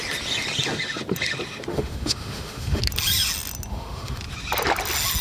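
Daiwa Caldia spinning reel being cranked against the pull of a hooked pike, its gears whirring and clicking in uneven spells.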